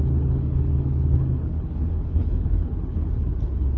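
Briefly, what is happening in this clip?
Car driving: steady low road and engine rumble.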